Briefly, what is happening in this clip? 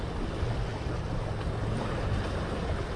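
Wind buffeting the microphone over waves washing and splashing against shoreline rocks.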